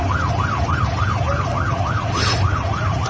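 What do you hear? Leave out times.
Emergency-vehicle siren in a fast yelp.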